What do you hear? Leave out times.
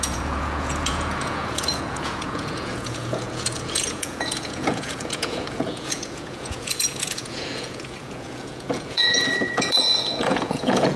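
Metal tools clicking and clinking on the air-conditioning compressor's clutch pulley as a three-jaw gear puller is fitted and tightened with a wrench.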